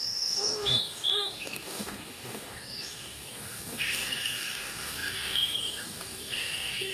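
Insects buzzing in the woods, a dense high-pitched drone that comes in about three and a half seconds in.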